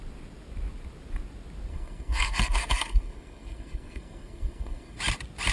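Two short runs of rapid, sharp clicks, about two and a half seconds in and again about five and a half seconds in, over a low rumble.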